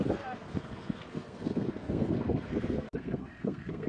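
Kubota ZT155 power tiller's single-cylinder diesel engine running in a rough, rapid chug, with wind on the microphone and voices. The sound breaks off for an instant about three seconds in, then resumes.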